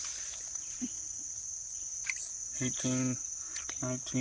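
A steady high-pitched drone of insects, crickets by their sound, runs under a few light clicks of the wire-mesh minnow trap as the catch is shaken out.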